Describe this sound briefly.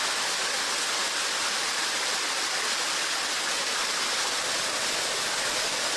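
Steady rush of running stream water.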